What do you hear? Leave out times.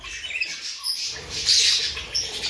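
Caged birds, budgerigars and a young cockatiel among them, chirping and chattering in many short, high calls, with a few louder sliding calls.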